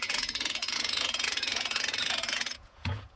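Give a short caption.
Metal ratcheting lift jack being set and pumped to raise a heavy log.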